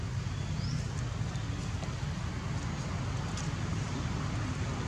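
A steady low rumble of outdoor background noise, with a faint short chirp about half a second in.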